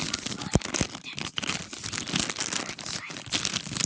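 Toy packaging crinkling and tearing as it is pulled open by hand close to the microphone, a dense crackle with a couple of sharp snaps about a second in.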